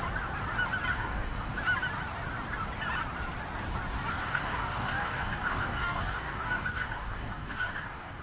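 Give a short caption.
Large flocks of migrating snow geese and other geese calling together in a dense, overlapping chorus of honks.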